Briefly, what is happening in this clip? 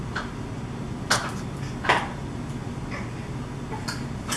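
Short clinks and knocks of a glass mixing bowl and utensils while cake batter is poured into paper liners in a metal muffin tin: about six separate clinks.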